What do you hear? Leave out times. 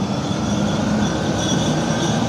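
SBB Ae 4/7 electric locomotive pulling a train of old passenger coaches away, with a humming drive and a faint rising whine as it gathers speed.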